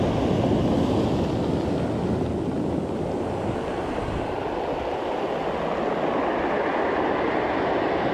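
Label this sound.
ocean surf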